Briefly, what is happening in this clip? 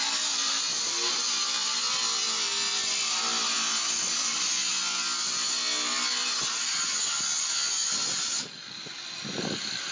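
A power tool running and cutting, its motor pitch wavering under load over a strong hiss of the cut.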